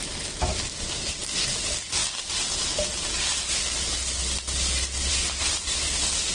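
Rice and diced green and red peppers sizzling as they are stir-fried in a wok, with the metal ladle scraping and knocking against the pan several times as it stirs.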